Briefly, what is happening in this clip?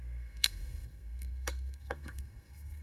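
Small screwdriver prying at the plastic housing of a TV's remote-control sensor board.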